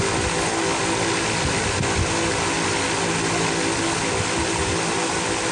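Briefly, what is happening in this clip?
Steady mechanical hum, like a room fan.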